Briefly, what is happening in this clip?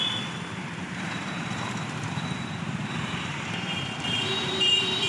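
Busy road traffic heard while moving: a steady rumble of motorbike and scooter engines and tyres.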